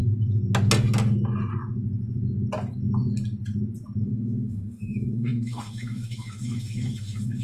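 Condensed milk being mixed into melted butter in a cooking pan: a few sharp clinks of a utensil, then a soft hiss late on, over a steady low hum.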